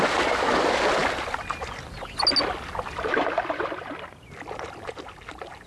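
Water splashing as a great blue heron lunges into the shallows to fish, with a brief sharp double sound about two seconds in, the loudest moment. The splashing dies down over the last couple of seconds.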